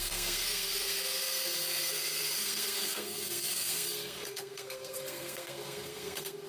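Electric heat gun blowing hot air onto an aluminium scooter reduction-gear case, heating it to free the bearings. Its steady fan hiss is switched off a little after halfway, and the whine falls as it spins down. Light clicks and knocks follow as the metal case is handled on the bench.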